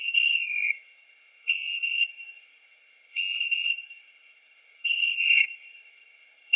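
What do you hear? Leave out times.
Dog-training beeper collar giving its point signal.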